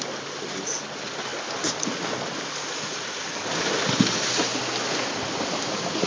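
Steady rush of wind and water lapping around a boat, growing louder a little past halfway, with one sharp click.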